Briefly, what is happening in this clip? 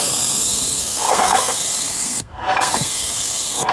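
Graco Magnum ProX17 airless sprayer spraying wood stain: a steady high hiss from the gun tip, broken by several brief stops as the trigger is released.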